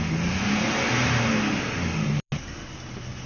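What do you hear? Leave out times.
A motor vehicle engine revving over a loud rush of noise.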